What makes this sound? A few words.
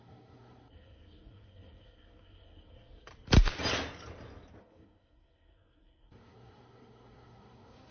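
BB gun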